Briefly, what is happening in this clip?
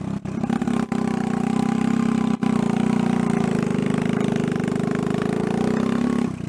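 Honda 50 mini trail bike's small four-stroke single-cylinder engine running under way, its note rising and falling as the throttle is opened and eased off. There are brief drops a few times along the way.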